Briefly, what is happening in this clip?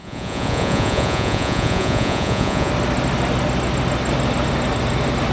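Old Willys flat-fender Jeep engine running steadily.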